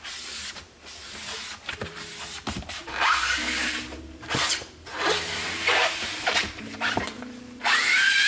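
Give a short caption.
A Mr. Clean melamine sponge in a rubber-gloved hand rubbing and wiping along a dishwasher's stainless steel tub and door edge in short irregular strokes. A few squeaks.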